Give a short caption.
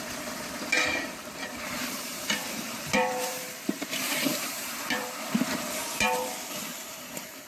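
Perforated metal ladle stirring and scraping through a pot of onion-tomato masala frying in oil, with repeated metallic scrapes and clanks against the pot over a steady sizzle. The freshly added ginger-garlic paste is being fried into the base.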